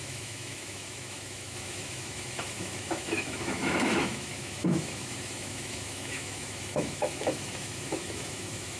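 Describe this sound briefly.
Tomatoes sautéing in oil in a frying pan, a steady sizzle, with a few scattered knocks and clatters of kitchenware.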